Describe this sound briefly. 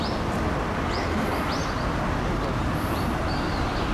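Steady outdoor background noise with small birds chirping on and off.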